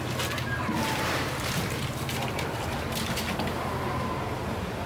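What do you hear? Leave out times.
Metal pots and utensils knocking and clinking now and then as a wooden-handled noodle strainer and ladle are worked in a broth pot, over a steady low hum.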